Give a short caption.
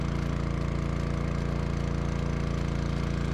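Engine-driven two-inch high-pressure water pump running steadily at speed, feeding a big field sprinkler.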